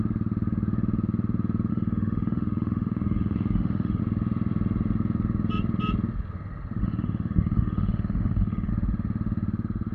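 Motorcycle engine running under steady throttle on a climb, with a pulsing beat. About five and a half seconds in there are two short high beeps, and the engine eases off for a moment before pulling again.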